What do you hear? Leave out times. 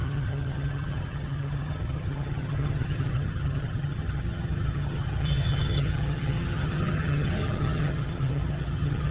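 Steady road traffic and motorbike noise with heavy wind rumble on the microphone while riding along a city street.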